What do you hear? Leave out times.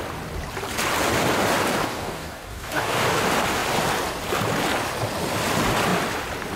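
Sea surf washing in and out.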